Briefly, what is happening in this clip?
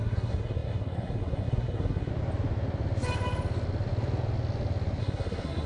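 Motorbike running steadily at riding speed, its engine hum mixed with road and wind noise on the microphone.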